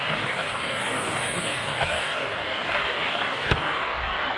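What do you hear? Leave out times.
Waterfall water pouring and splashing straight onto the camera, a steady dense rush close on the microphone.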